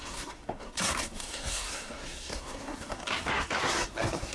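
Utility knife slitting the packing tape on a cardboard box, with cardboard scraping and crackling; louder scraping bursts about a second in and again between three and four seconds in.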